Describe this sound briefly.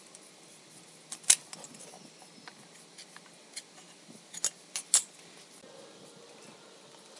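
Scattered light clicks and metallic clinks of a steel rule, square and marker being handled and set down on a concrete floor, one at a time with pauses between.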